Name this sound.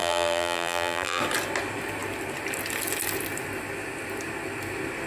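ladle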